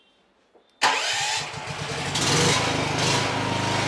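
Senci welder-generator's 420 cc engine starting by remote: after about a second of quiet it cranks and catches at once, picks up speed over the next two seconds, then settles into a steady run.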